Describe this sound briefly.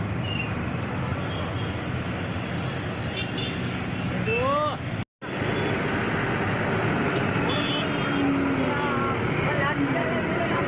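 Backhoe loader's diesel engine running during demolition, mixed with the voices of a crowd, with two brief drop-outs in the sound.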